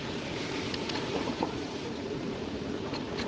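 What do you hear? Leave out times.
Steady rushing noise of riding a pedal-assist e-bike, wind over the handlebar-mounted camera's microphone and tyres rolling on pavement, with scattered clicks and rattles from the bike over the bumps.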